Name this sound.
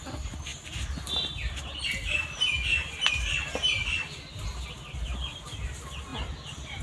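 bird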